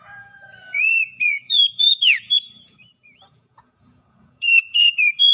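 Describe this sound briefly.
Oriental magpie-robin (kacer) singing.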